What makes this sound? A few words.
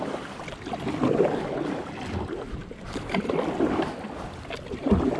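canoe paddling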